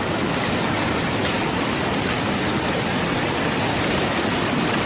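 Stream water rushing steadily over rocks, with a few faint clicks on top.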